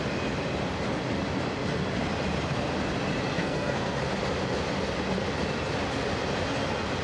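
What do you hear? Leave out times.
Freight train of enclosed autorack cars rolling past at speed: a steady, loud rumble of steel wheels on rail.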